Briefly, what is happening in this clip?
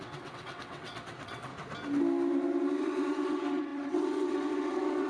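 Steam locomotive's chime whistle sounding several notes at once in a series of long blasts for a grade crossing.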